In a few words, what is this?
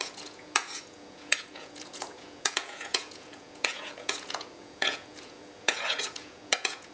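plate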